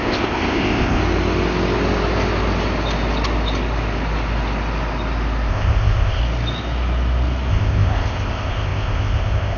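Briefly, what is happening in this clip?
Road traffic: motorcycles and cars passing.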